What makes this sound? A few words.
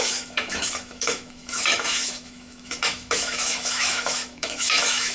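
spoon stirring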